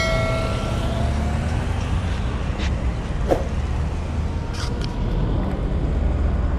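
Street traffic: the steady low rumble of passing cars and motorcycles, with a vehicle horn sounding for about a second at the start.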